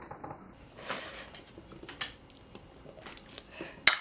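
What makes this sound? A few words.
cutlery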